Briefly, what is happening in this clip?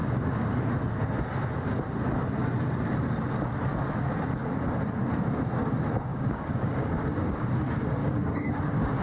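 Freight train of open-top wagons rolling past steadily: a continuous rumble and clatter of steel wheels on the rails.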